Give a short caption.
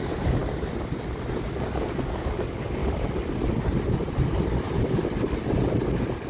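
Wind buffeting the microphone, a fluctuating low rumble over the wash of ocean surf breaking on a sandy beach.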